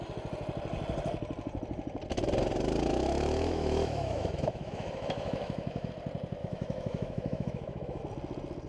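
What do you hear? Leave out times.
Coleman CT200U mini bike's single-cylinder four-stroke engine running under throttle while being ridden.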